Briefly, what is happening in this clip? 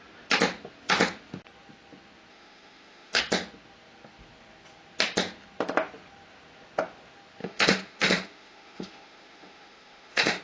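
Pneumatic nail gun firing nails into wooden trim: about a dozen sharp shots, mostly in quick pairs, with short pauses between.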